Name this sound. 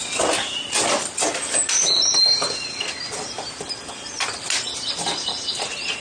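footsteps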